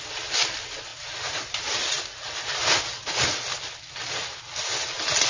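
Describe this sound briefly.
Plastic oven bag crinkling and rustling in irregular crackles as hands pull it open.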